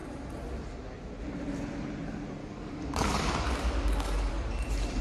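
Table tennis rally: the celluloid-plastic ball ticking off rubber paddles and the table. About three seconds in, a sudden loud rushing noise sets in and stays.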